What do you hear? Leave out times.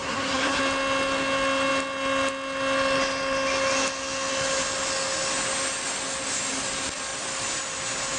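Motor and propeller of a model aircraft heard from its onboard camera as a steady hum, under a rushing hiss of wind and rain on the wet microphone.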